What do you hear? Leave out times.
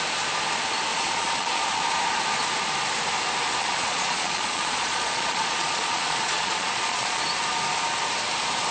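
Model freight train rolling steadily past on layout track: an even rolling hiss from the cars' wheels on the rails, with faint steady whining tones over it.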